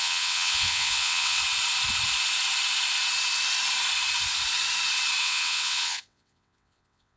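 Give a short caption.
Cordless drill spinning a countersink bit into a pre-drilled hole in a wet carbon-fibre hydrofoil mast.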